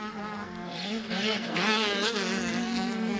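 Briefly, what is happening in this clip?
Several motocross bikes running, their engines revving up and down with the sound swelling and fading several times, over one steady engine note.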